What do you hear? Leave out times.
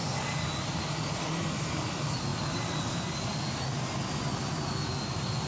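Modified pulling tractor at full power hauling the weight-transfer sled: a loud, unbroken engine noise with a high whine that drifts slightly in pitch over it.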